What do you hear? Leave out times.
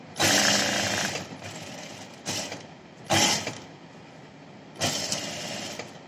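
JUKI industrial sewing machine stitching in short stop-start runs.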